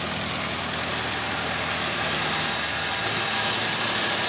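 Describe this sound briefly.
Mobile crane's diesel engine running steadily while it carries a railway wheelset on its hook.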